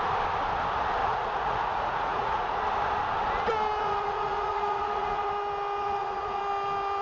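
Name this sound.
commentator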